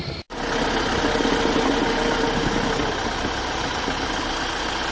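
Safari jeep engine running steadily while driving, with a low hum under a steady rush of road noise, starting abruptly about half a second in.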